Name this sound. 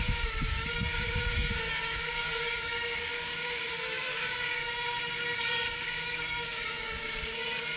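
quadcopter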